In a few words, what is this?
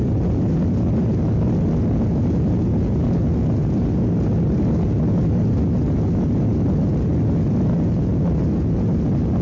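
jet airliner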